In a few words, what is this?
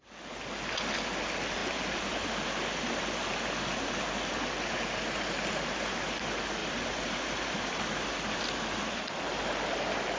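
stream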